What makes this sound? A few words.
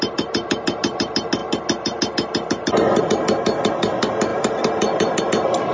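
hammer and anvil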